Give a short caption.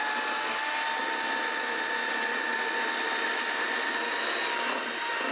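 Electric hand mixer running with its beaters in a bowl of creamed cookie batter.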